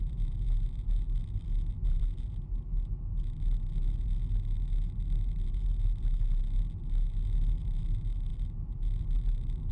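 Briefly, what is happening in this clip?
Steady low rumble of a car driving along, heard from inside the cabin: engine and tyre noise on the road.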